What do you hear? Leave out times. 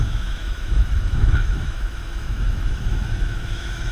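Radio-controlled model helicopter flying.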